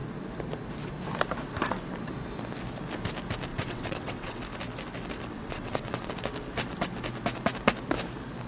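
Sharp clicks of a finger pressing a smartphone's buttons over and over, a couple of clicks at first, then several a second for about five seconds; the phone is frozen and does not respond to the presses. A steady low hum runs underneath.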